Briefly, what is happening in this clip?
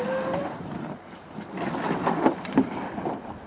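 A canoe hull scraping over the shore as it is dragged toward the water, in two stretches of rumbling scrape.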